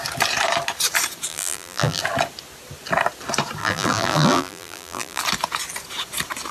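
Hands rummaging through a plastic storage container of fingerboard gear: irregular rustling and light plastic clicks and knocks, loudest about halfway through.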